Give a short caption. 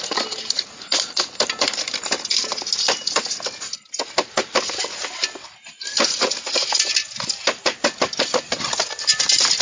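Quick, irregular tapping and rattling as a cylindrical fish trap is shaken out into a metal pot and the small live fish slap and flap against the trap and the pot.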